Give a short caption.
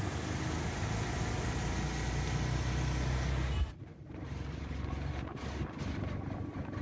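CNG auto-rickshaw's engine running with road rumble, heard from inside the passenger cab.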